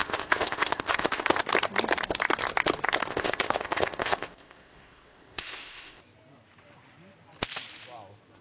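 Rapid, irregular clapping from an audience for about five seconds, then a bullwhip cracking three times, about two seconds apart, as it strikes at small peg targets.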